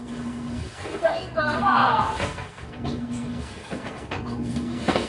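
Refrigerator being shifted by hand on the floor: low rumbling with a few knocks, the sharpest near the end. A short falling call from a voice about one and a half seconds in.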